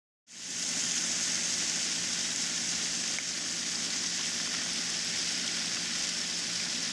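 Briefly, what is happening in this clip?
A tub of about two thousand dubia roaches crawling over one another: a steady, dense rustling hiss.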